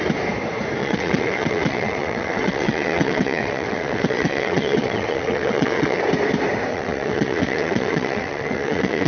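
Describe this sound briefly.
Indian Railways passenger train coaches rolling past at close range: a steady rumble with a dense clickety-clack of wheels over the rails.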